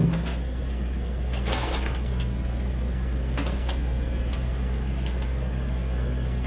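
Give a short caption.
Hydraulic excavator's engine running steadily.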